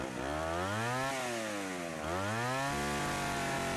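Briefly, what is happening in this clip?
Pioneer two-stroke chainsaw idling steadily.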